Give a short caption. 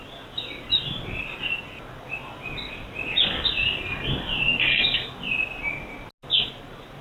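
Eurasian tree sparrows chirping faintly.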